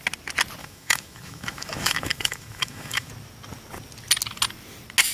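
Glock 26 pistol being reloaded one-handed: a run of small clicks and rattles of magazine and gun handling, with one loud, sharp snap about five seconds in.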